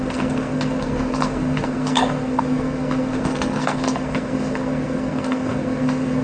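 Scattered light clicks of computer keys as moves are stepped through in chess software, over a steady low electrical hum.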